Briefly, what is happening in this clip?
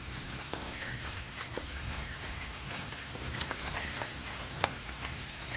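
Rainforest insects droning steadily at a high pitch.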